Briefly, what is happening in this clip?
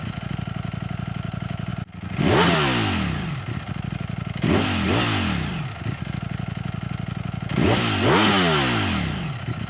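Motorcycle engine running under way, revving up in repeated swells that each fall away in pitch. A steady engine drone and rushing noise sit underneath.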